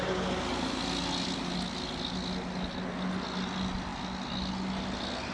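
Large fire-truck diesel engine running close by with a steady low drone, over road noise.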